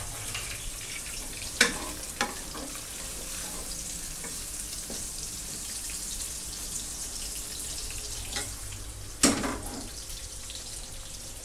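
Soaked shiitake mushroom pieces sizzling steadily in hot lard in a wok. A few short knocks break in, the loudest about nine and a half seconds in.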